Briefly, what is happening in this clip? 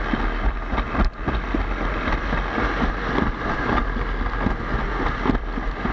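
Alpine slide sled running fast down its track, rumbling and clattering over the surface, with wind buffeting the head-mounted microphone.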